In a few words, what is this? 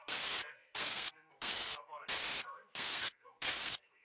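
static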